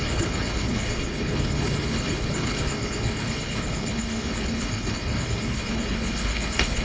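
Two or three sharp clicks about six and a half seconds in, the middle one loud, from pliers worked on a wire at a TV power supply board, over a steady low background hum.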